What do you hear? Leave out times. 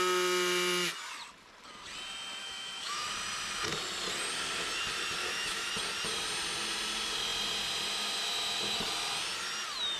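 Cordless DeWalt drill boring into the wooden hub of a waterwheel, around an embedded screw.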